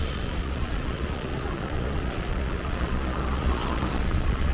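City street traffic in the rain: a steady low rumble of passing vehicles with an even hiss over it.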